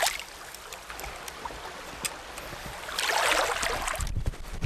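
Water splashing and sloshing as a person moves through creek water: a sharp splash right at the start and a louder burst of sloshing about three seconds in. Near the end come heavy low thumps and rumble from the camera being handled close up.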